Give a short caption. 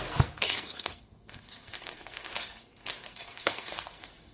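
Plastic food packets crinkling and rustling as they are grabbed and handled.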